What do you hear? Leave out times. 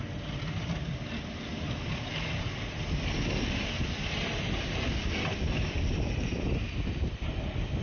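Pickup truck with a front snowplow blade driving past.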